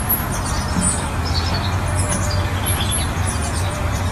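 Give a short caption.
Small birds chirping and calling in the trees: many short, high notes scattered throughout.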